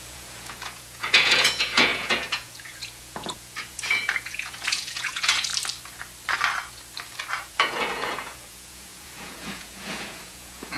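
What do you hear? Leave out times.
Water poured and dripping, with metal ritual vessels and a cup clinking now and then, as the haoma cup is rinsed in ritual purification.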